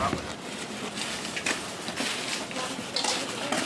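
Footsteps on a brick driveway: a few scattered steps, with a car's low rumble fading out about half a second in.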